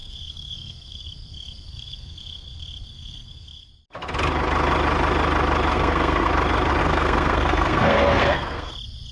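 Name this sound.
electric motor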